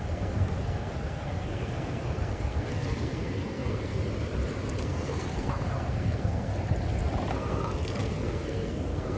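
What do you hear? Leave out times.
River current flowing and lapping close to the water surface.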